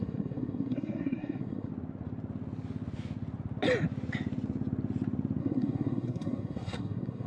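A steady low engine drone with a rapid, even pulse, and a sudden loud thump about four seconds in, followed by a few fainter knocks.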